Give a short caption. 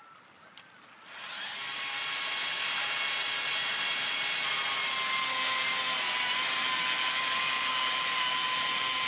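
Electric-driven SNIK chainsaw mill sawing lengthwise through a birch log.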